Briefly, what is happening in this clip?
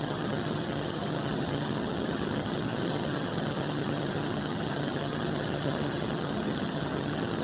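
Flooded river pouring over a waterfall and through rapids: a steady rush of churning water.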